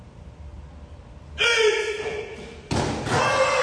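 A karateka's loud kiai shout about one and a half seconds in, then a sharp thud of a bare foot or body hitting the foam mat, with a second loud shout overlapping it near the end.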